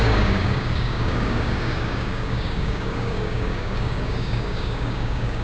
Shuidui Rd., Wugu Dist. - Morning in the street
Morning, in the street, Traffic sound, birds sound
Wugu District, 水碓路3號, 6 May 2017